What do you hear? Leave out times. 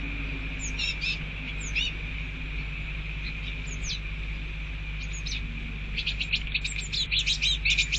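Eurasian blue tit fledglings giving high, rapid begging chirps to a parent carrying food: a few short calls.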